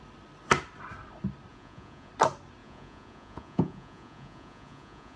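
Knife being pressed through a large zucchini and knocking down onto a thin plastic cutting board: several short, sharp knocks, two of them louder.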